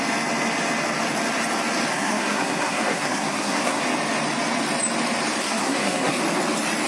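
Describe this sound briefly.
Heavy diesel excavator engine running steadily under load while towing a Komatsu PC450 excavator, whose steel tracks roll and grind over the gravel.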